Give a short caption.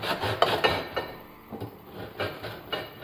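A ball of chortan (dried, pressed matsoni) being grated on a metal box grater.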